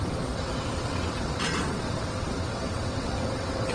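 Automatic carbide cold saw machine running with a steady machine noise and a faint steady tone, with a short burst of hiss about one and a half seconds in.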